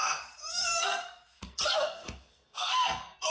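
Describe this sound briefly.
A man's wordless crying-out in about seven short bursts with brief silences between, some falling in pitch, like exaggerated sobbing and gasping.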